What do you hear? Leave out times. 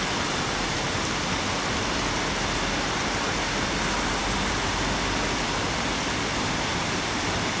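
Water fountain jets spraying and splashing in a steady, even rush.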